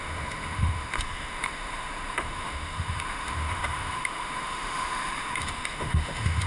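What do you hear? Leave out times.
Mountain bike rolling fast over wet pavement and brick paving: a steady rush of tyre and air noise, broken by irregular sharp clicks and low knocks as the bike jolts over bumps and edges.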